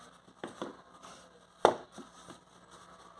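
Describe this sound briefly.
White plastic rolling pin rolled back and forth over dough on a plate, with irregular sharp knocks as the pin bumps and rocks against the dish.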